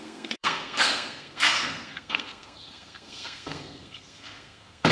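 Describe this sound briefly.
A steady low hum with a few faint ticks.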